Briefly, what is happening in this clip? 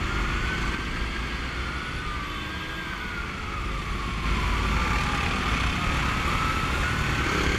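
Siren wailing.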